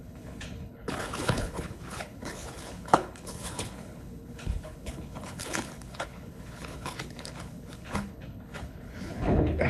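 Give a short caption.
Packaging being unwrapped by hand.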